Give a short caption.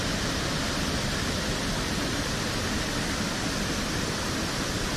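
Large waterfall: a steady, even rush of heavy falling water.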